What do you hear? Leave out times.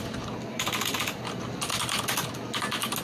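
Typing on a Logitech G610 mechanical keyboard with Cherry MX Blue switches: a fast, uneven run of sharp key clicks, the audible click of the blue switches, broken by a few short pauses.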